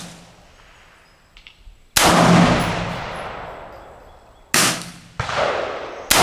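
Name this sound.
rifle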